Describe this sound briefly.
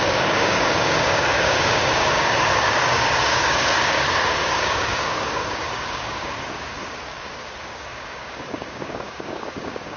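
Airbus A320's twin jet engines at takeoff thrust.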